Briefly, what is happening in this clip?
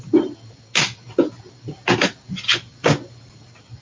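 Irregular sharp clicks and light taps, about a dozen, from trading cards being handled and set down on a table.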